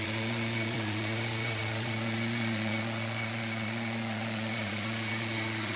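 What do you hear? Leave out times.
Steady drone of a running motor-driven machine: an even low hum with a thin high whine and a hiss over it, unchanging throughout.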